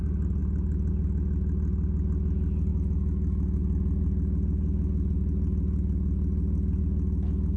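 1965 Austin-Healey 3000 Mk III BJ8's straight-six idling steadily at the twin exhaust tips, moments after a cold start.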